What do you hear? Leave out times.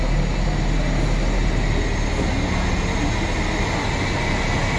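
City bus engine running with street noise and people's voices over it.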